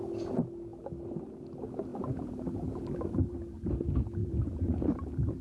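Close-up wet squelching and sticky clicking from something soft and slimy being squeezed and handled by the microphone, getting denser and louder about two-thirds of the way in. A steady low hum runs underneath.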